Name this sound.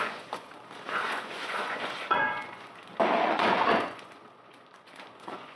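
stirring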